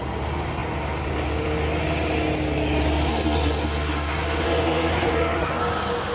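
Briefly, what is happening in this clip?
Terex TLB840 loader backhoe's diesel engine running.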